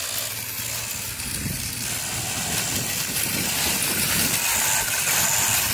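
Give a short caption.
Homemade electric kick scooter riding on concrete: its electric drive motor whines under the hiss of the small wheels rolling.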